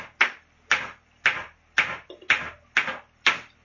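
Sharp knocks repeated steadily about twice a second, each with a brief ring, stopping at the end.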